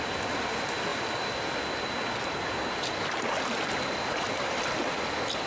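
Steady rush of flowing river water, with a brief louder swish of water about three seconds in.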